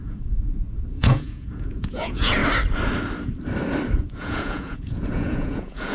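Compound bow shot: a single sharp, loud snap of the string about a second in as the arrow is loosed. It is followed by a steady run of rushing sounds, about one and a half a second.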